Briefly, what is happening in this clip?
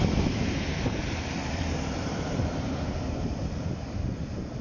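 Two-car diesel multiple unit passing close by through a level crossing: the diesel engines run steadily under the rumble of the train.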